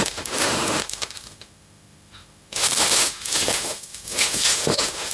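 Plastic crinkling as a folded diamond painting canvas in its clear plastic wrapping is handled, in two spells with a pause of about a second between them.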